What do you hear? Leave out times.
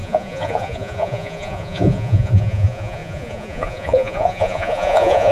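Muffled underwater sound of a swimming pool picked up by a submerged camera: gurgling water and bubbles, with a few low bumps and swells.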